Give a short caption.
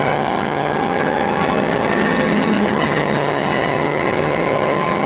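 In-cabin sound of a MINI John Cooper Works Challenge race car's turbocharged four-cylinder engine at racing speed.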